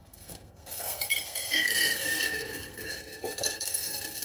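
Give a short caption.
Muddy water poured from a rock-tumbler barrel into a plastic pan, with the stones and rough opal inside clinking as the barrel is tipped.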